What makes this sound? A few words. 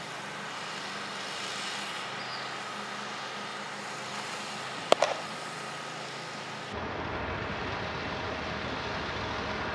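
baseball glove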